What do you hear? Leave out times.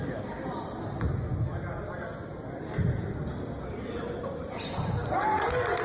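Basketball bouncing on a hardwood gym floor amid spectators' voices, echoing in a large gym.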